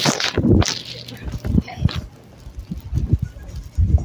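A burst of rustling and rubbing handling noise in the first second, then soft, evenly spaced footsteps on pavement.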